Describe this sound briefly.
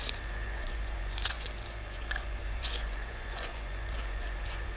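Chewing and crunching a whole shell-on shrimp.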